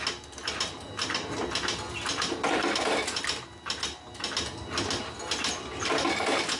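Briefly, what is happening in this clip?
Homemade automatic revolver-cylinder cigarette-making machine running, filling filter cigarettes with moist kretek tobacco: a fast, busy clicking of its mechanism.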